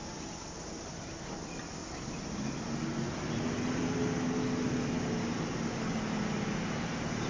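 Electric train running past, its motor tone gliding up in pitch about two seconds in, then holding steady as it grows louder.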